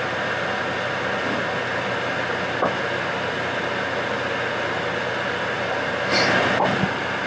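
Compaq Evo N1020v laptop's cooling fan running with a faint steady hiss, working hard to cool the laptop's hot-running desktop Pentium 4 (2.4 GHz Northwood) processor. A faint click comes about two and a half seconds in and another near the end.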